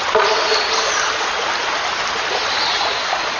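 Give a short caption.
Steady running, trickling water.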